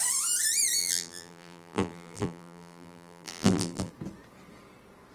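Acrylic enclosure lid squeaking on its hinge as it is moved, a wavering squeak rising in pitch for about a second, followed by a few plastic clicks and knocks, loudest about three and a half seconds in, as the enclosure is closed up.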